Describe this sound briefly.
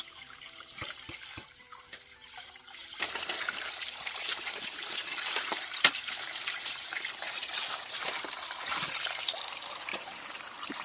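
A few light clicks and taps.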